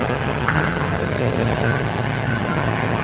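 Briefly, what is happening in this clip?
Indoor basketball gym ambience: a steady low hum under distant voices.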